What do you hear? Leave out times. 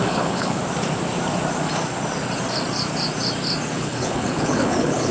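Outdoor ambience of insects chirping: repeated quick runs of high, short chirps over a steady high-pitched buzz.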